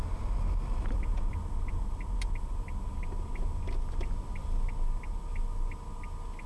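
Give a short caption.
Car interior sound picked up by a dash cam's built-in microphone: a steady low engine and road rumble as the car drives slowly.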